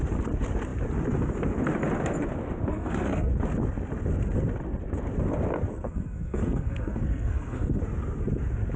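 Mountain bike riding fast down a dirt trail: wind buffeting the camera microphone and a steady rumble of tyres on dirt, broken by frequent sharp knocks and rattles as the bike hits bumps.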